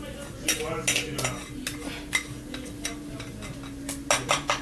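A serving spoon scraping and knocking inside a glass bowl as the last of the pasta sauce is scooped out. There are a few scattered clinks at first, then a quick run of loud taps, about five a second, near the end.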